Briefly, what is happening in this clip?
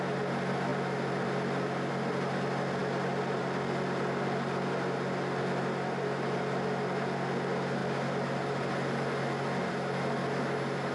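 Spray booth exhaust fan running with a steady drone and hum.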